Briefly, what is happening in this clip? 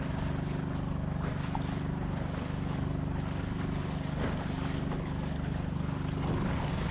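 Honda 2.3 hp four-stroke outboard on a kayak running steadily, with waves splashing around the hull in choppy water.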